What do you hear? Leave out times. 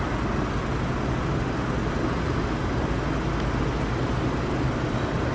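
Cars driving over a railroad grade crossing.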